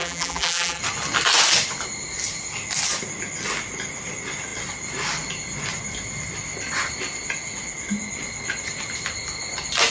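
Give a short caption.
Close-up crunching of a large, thin, crispy fried wafer being bitten and chewed: rapid sharp crackling snaps in bursts.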